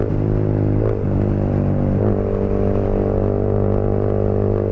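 Yamaha MT-15's single-cylinder engine running steadily under load in sixth gear at around 5500 rpm, through an Akrapovic exhaust with its dB killer removed. Its pitch shifts slightly a few times.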